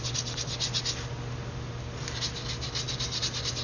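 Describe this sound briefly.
Paintbrush scrubbing back and forth on watercolour paper in quick, repeated strokes, softening a background wash into a fade.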